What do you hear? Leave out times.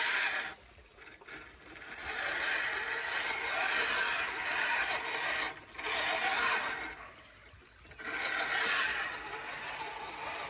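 RC rock crawler's electric motor and gear drivetrain whirring as it crawls over creek-bed stones, with its tyres scraping and knocking on the rocks. It drives in about four stretches, going quieter for a moment between them as the throttle eases.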